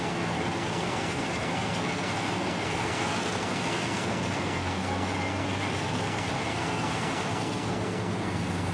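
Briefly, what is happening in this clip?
Lindner Urraco 95 DK mobile shredder running under load, its diesel engine holding a steady low drone. Over the drone comes the continuous clatter and rattle of scrap metal being shredded and carried off on the discharge conveyor.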